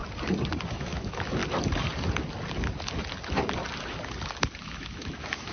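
Wind buffeting the microphone and water splashing along the hull of a Scamp 12 sailboat under way, in irregular surges. A single sharp click sounds about two-thirds of the way through.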